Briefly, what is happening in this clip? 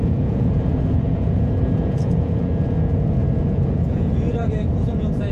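SRT (KTX-Sancheon type) high-speed train running at speed through a tunnel, heard from inside the driver's cab: a loud, steady rumble.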